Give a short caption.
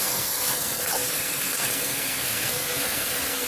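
Steady watery hiss of floodwater, with scattered small splashes and clicks.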